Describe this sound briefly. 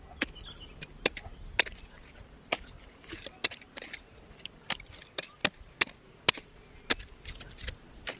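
Machete chopping harvested cassava roots off their woody stems.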